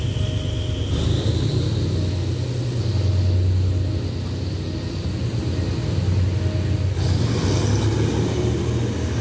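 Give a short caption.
Diesel train running slowly, heard from aboard, with a steady low engine rumble.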